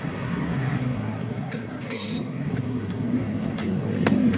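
Cordless drill spinning a bolt on the bracket of a motorcycle muffler, running steadily for about two and a half seconds from near the middle and stopping suddenly near the end. A few metallic clinks come just before it, over a steady low rumble.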